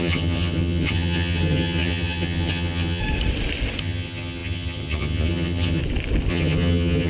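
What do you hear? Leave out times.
Mountain bike rolling down a dirt trail: wind buffeting the microphone, with the frame and parts rattling and clicking over bumps.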